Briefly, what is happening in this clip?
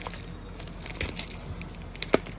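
Vinyl car wrap being peeled by hand off a painted wheel-arch panel, the adhesive letting go in an irregular run of sharp crackles and snaps, with the loose film crinkling.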